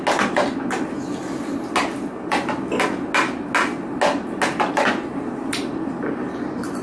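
Cutlery clinking and scraping against plates as noodles are eaten quickly: a scattering of short, sharp clicks that thins out about five seconds in.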